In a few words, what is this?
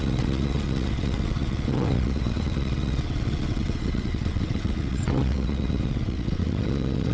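motorcycle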